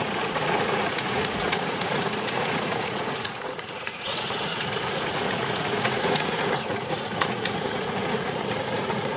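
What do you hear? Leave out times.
Battery-powered children's ride-on quad running along asphalt.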